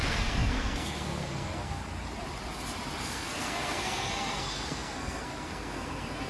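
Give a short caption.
Street ambience with a vehicle passing by on the road.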